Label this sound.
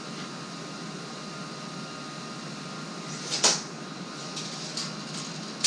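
tape measure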